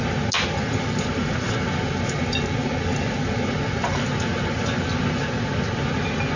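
Kitchenware being handled while grilled salmon is moved from a frying pan onto plates with chopsticks: one sharp clink about half a second in, then a few faint light taps, over a steady low hum.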